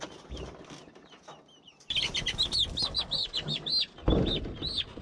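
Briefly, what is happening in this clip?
Young chickens (pullets) being caught by hand.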